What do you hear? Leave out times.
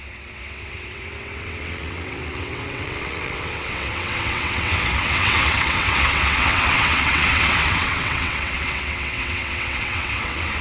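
Sport motorcycle engine running at road speed, its pitch rising and falling with the throttle through the curves.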